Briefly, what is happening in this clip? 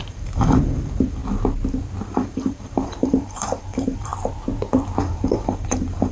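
Close-up chewing of candy-coated chocolate eggs: sharp crunches as the hard shells crack.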